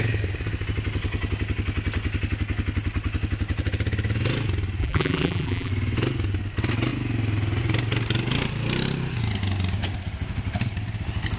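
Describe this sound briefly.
Kymco MXU 300 ATV's single-cylinder four-stroke engine running and being revved up and down as the quad is ridden, with scattered clattering knocks.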